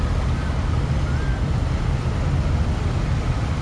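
Wind buffeting a compact camera's microphone: a steady low rumble with no distinct events.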